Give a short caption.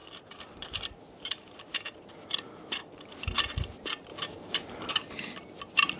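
Irregular light metallic clicks and ticks from the bolts on the back of a stainless exhaust tailpipe being slackened off by hand, with the metal parts knocking against each other.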